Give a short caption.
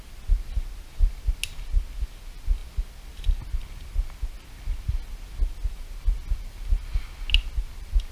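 A low, uneven thumping throughout, with a handful of sharp small clicks and a faint rustle from hands and tools working at an open motorcycle engine.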